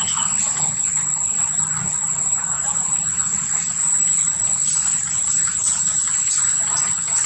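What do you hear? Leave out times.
Steady high-pitched insect drone held at one pitch, with a few brief rustles and clicks.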